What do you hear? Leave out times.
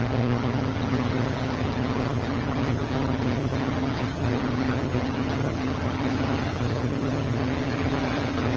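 1330-horsepower Komatsu marine diesel driving a waterjet boat at speed: a loud, deep, steady exhaust drone over the rushing water of the wake. The engine note shifts slightly a few times.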